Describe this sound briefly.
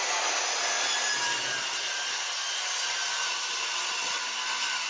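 Handheld circular saw cutting through a thin wooden board: a steady, loud run of blade-in-wood noise over the motor's whine.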